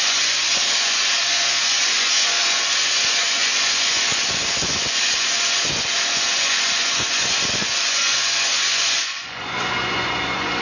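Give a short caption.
Large Tesla coil discharging into a wire Faraday cage, its arcs making a loud, steady noise.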